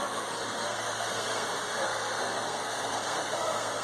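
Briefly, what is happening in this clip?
Indoor swimming pool ambience: a steady wash of water noise with faint, indistinct voices.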